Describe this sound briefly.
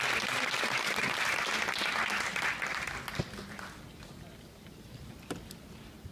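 Audience applauding.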